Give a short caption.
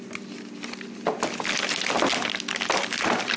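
Clear plastic bag crinkling and rustling in irregular bursts as a wireless router is handled and turned over inside it, with occasional sharp clicks, over a steady low hum.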